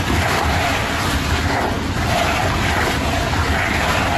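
Dry floating fish-feed pellets being stirred and turned over by hand in a container: a gritty rustling swish that surges and fades with the strokes.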